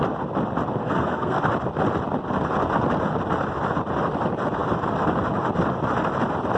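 Wind buffeting the microphone at the open window of a moving train, over the train's steady running noise.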